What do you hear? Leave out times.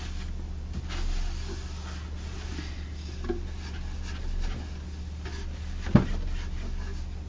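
Soft cloth rubbing over a wooden radio cabinet in irregular strokes, buffing off a coat of beeswax-and-orange-oil wax.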